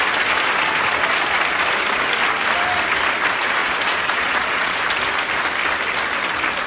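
Audience applauding steadily in a hall at the end of a spoken-word poem performance.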